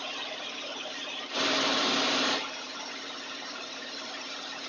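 Lathe running with an 8 mm keyway milling cutter spinning in the chuck, cutting a keyway into a shaft clamped on the tool post: a steady machine running sound. About one and a half seconds in, a loud harsh rush of noise lasts about a second.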